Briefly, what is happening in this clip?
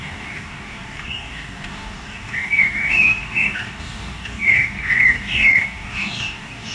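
Common blackbird singing.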